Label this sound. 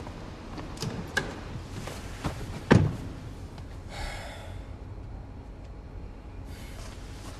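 car door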